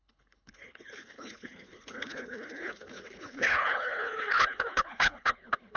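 Small fluffy dog barking: a drawn-out cry about three seconds in, then a rapid run of short, sharp yaps, about three or four a second.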